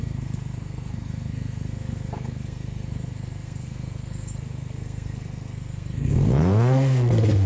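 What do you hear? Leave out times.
Exhaust note of a 2010 Honda Fit Sport's 1.5-litre four-cylinder through a 2.5-inch stainless cat-back with a glasspack resonator and an N1-style muffler with its silencer removed.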